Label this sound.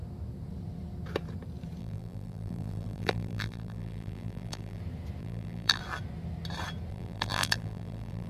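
knife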